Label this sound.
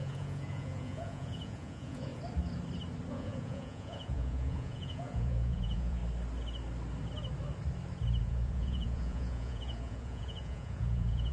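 cricket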